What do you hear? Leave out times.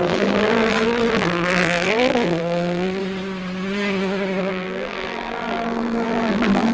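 Rally cars passing at speed, one after another: engines revving hard, with the pitch climbing and dropping through gear changes, and tyres squealing and sliding. The sound swells and fades several times.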